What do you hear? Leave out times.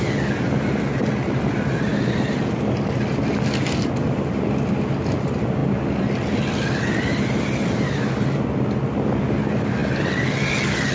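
Remote-control car's electric motor whining up and falling away again in pitch, several times, as it speeds up and slows while drifting across a hard floor, with a few short knocks. A steady low hum runs underneath.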